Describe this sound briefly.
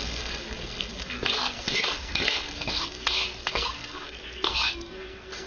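Fried rice sizzling in a wok as it is stir-fried, a metal spatula scraping and striking the wok.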